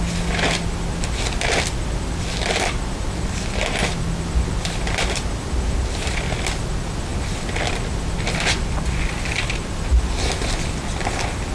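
Pages of a Bible being leafed through: a string of short, irregular papery swishes and rustles.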